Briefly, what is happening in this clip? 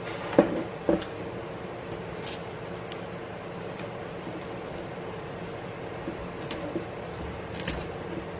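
Plastic prying picks clicking and scraping along the glued screen edge and aluminium frame of an iPad Pro, with knocks of the tablet being handled on a table as the screen adhesive is worked loose. A steady hum runs underneath.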